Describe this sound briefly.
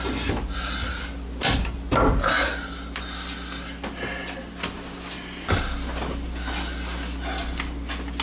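Scattered knocks, clicks and rubbing from hands and tools handling a wooden wall-mounted quilt rack.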